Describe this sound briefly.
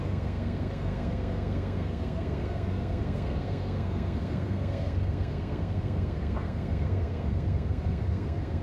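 Vallvidrera funicular car running down its track, heard from inside the car.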